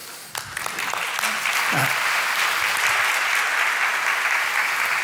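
Audience applauding in a large hall: a few separate claps at first, swelling about one and a half seconds in into steady applause.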